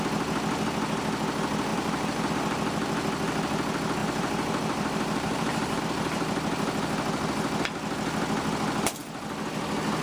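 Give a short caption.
A loader's engine idling steadily.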